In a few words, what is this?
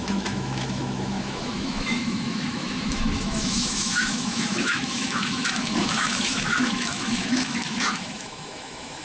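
sizzling fat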